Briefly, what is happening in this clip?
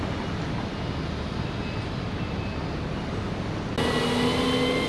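Steady outdoor construction-site and road-traffic noise.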